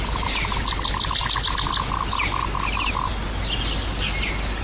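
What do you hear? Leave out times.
Nature ambience of many small birds chirping.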